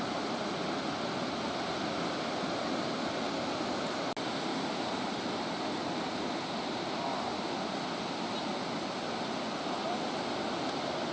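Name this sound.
ocean surf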